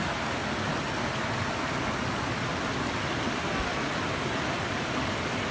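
Steady rush of water from a small cascade on a mountain stream, an even hiss at a constant level.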